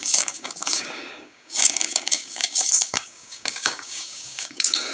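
Trading cards being handled and shuffled by hand: faint scattered rustles, slides and light ticks.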